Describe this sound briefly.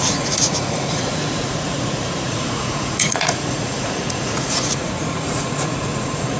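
Light clicks and taps from handling the small metal parts of a Browning Citori shotgun receiver.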